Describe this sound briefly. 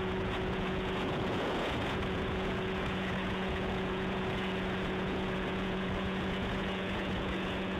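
Honda CBR600RR inline-four engine holding a steady drone at cruising speed.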